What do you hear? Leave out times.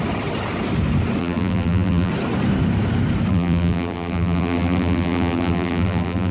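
Ural sidecar motorcycle's air-cooled flat-twin engine running steadily on a slow ride, amid the engines of a large group of other motorcycles.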